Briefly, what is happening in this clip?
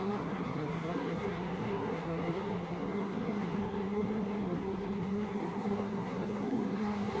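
A pack of dirt-track race cars running at speed around the oval: several engines at once, their pitches rising and falling as the cars go through the turns.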